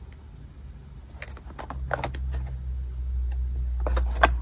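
Small cardboard ink cartridge box being turned over in the hands: light taps and scuffs of fingers on the cardboard, in small clusters about one and a half seconds in, two seconds in and near the end, over a low steady hum.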